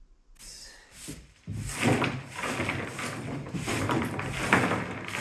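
Irregular scraping and crumbling of plaster rubble as a long-handled tool works along the base of an old lath-and-plaster wall during demolition, starting about two seconds in.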